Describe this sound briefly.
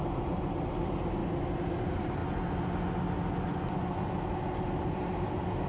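Steady road and engine noise inside a moving vehicle on a wet highway, with a constant drone.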